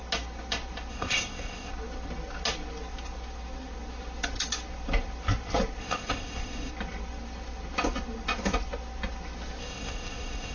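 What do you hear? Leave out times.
Scattered light clicks and taps of a metal switch bracket and parts being worked into place against a reel-to-reel tape deck's metal panel.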